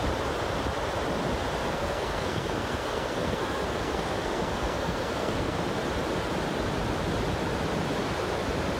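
Heavy water pouring over a concrete dam's crest and churning in the river below: a steady, loud rush.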